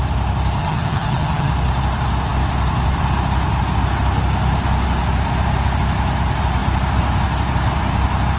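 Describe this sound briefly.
Steady road traffic noise, a continuous rumble of passing vehicles.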